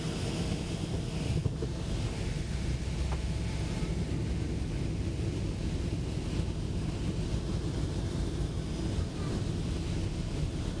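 Cabin noise of a Boeing 757 rolling along the ground after landing: a steady rumble and rush of air with a faint engine hum underneath.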